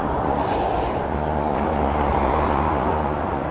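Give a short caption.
Steady street traffic noise, a busy road's hum of cars, swelling gently now and then as vehicles pass.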